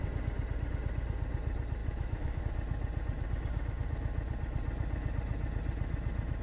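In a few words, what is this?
motorcycle engine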